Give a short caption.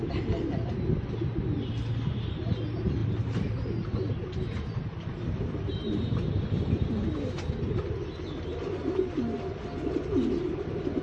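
Many fancy pigeons cooing at once in a caged loft, a dense chorus of overlapping low coos.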